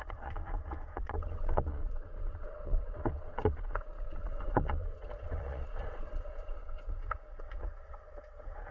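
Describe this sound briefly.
Muffled underwater noise heard through a speargun-mounted camera's waterproof housing: a continuous low rumble of moving water with frequent small clicks and knocks.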